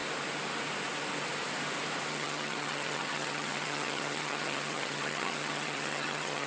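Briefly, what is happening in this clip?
Wood pellet production line machinery running: a loud, steady rushing noise with a low hum under it.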